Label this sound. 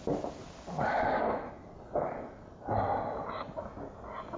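breathing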